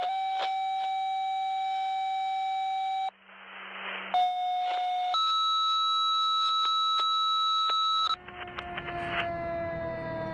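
Two-tone fire dispatch paging tones: a one-second tone stepping up to a longer three-second tone, a second of radio hiss, then a second pair whose long tone is much higher. About eight seconds in, a fire engine's siren takes over, its pitch slowly falling, over the rumble of the truck's engine.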